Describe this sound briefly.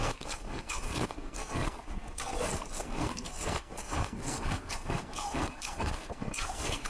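Coloured ice being bitten and chewed: a dense, continuous run of sharp cracks and crunches as the frozen pieces break between the teeth.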